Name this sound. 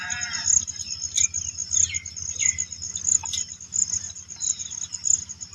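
rooster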